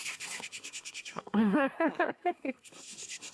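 A person's voice, one short wavering vocal sound in the middle, between stretches of rapid, even clicking.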